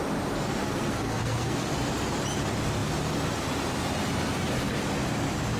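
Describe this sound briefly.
Steady outdoor city noise, a hiss and rumble.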